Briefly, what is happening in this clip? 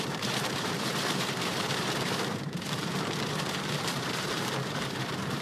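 Heavy rain beating on a car's windscreen and roof, heard from inside the moving car: a steady, even hiss over a low, constant drone from the car.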